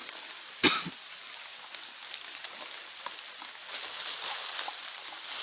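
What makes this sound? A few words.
rustling leaves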